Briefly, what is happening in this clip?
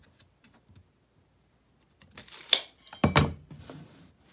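Hand tools handled on a workbench: a few light clicks.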